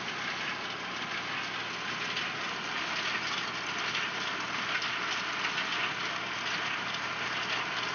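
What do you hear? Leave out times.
Renault 80-14 tractor pulling a New Holland 285 small square baler: the tractor's diesel engine running steadily under load while the baler's pickup and plunger clatter on without a break.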